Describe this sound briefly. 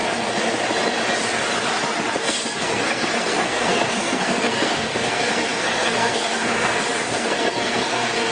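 Freight train of tank cars rolling past at close range: the steel wheels rumble and clack steadily over the rail, with a faint steady squeal of wheels on the rail running through it.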